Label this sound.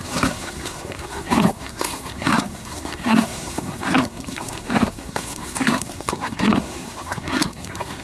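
horse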